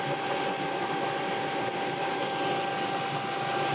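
AO Smith Legend 2000 commercial gas boiler firing: the steady rush of its combustion blower and burner, with a constant whine over it.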